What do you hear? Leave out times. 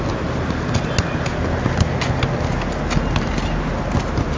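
A football being struck over and over, sharp taps and thuds at an uneven pace, as the ball is juggled on the head, over a steady low outdoor rumble.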